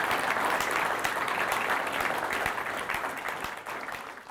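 Audience applauding: many hands clapping in a dense, steady patter that tails off near the end.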